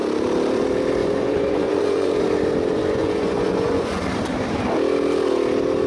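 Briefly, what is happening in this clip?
Go-kart engine running hard from the driver's seat, its pitch rising along the straights and dropping briefly into each corner, many times over.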